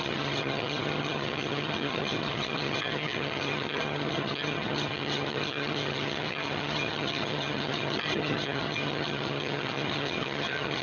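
Hand saw cutting through an ash-crusted block, rasping back-and-forth strokes at roughly one a second, over a steady low hum.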